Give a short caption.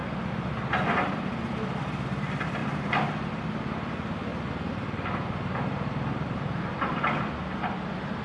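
Indian Railways BOXN freight wagon rake moving away.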